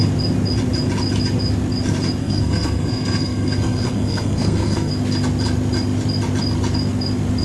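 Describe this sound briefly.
A cricket chirping steadily in an even, rapid pulsed rhythm, over a low steady hum.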